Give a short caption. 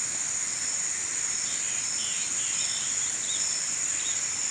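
Insects chirring steadily in high, continuous tones, one of them pulsing evenly, over a steady background hiss.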